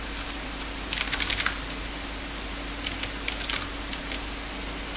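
Typing on a computer keyboard: a quick run of keystrokes about a second in, then a few scattered keystrokes, over a steady low hum and hiss.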